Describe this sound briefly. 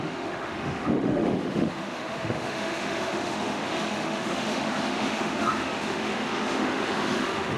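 Racing go-kart engines running as several karts drive past on the track, the engine pitch rising and falling as each one passes and accelerates.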